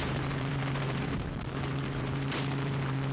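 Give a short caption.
Rifle shots fired from a helicopter's open door over the helicopter's steady drone.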